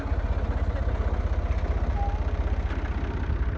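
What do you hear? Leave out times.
Farm tractor's diesel engine running steadily at low speed while it pulls a potato planter through tilled soil, with a few light clicks from the machinery.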